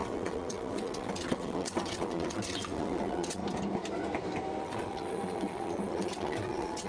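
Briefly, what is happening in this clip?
Running sound of a JR 115 series 3000 electric train, recorded beside the coupler: the coupler rattles and knocks constantly over steady rail noise.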